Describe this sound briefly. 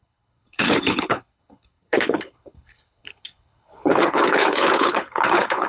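Metal hand tools clattering against each other and against a plastic toolbox as they are packed in.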